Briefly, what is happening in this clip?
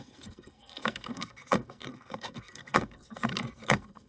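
Irregular light metallic clicks and clinks of small hand tools and parts being worked on a car's dashboard switch and trim, about a dozen in all.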